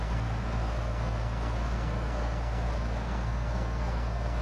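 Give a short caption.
Road and wind noise inside the cab of an electric-converted pickup truck at about 70 mph on the freeway.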